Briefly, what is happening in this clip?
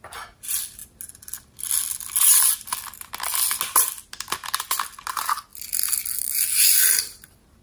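Small plastic toys and cases handled close to the microphone: scattered clicks, taps and scrapes of hard plastic.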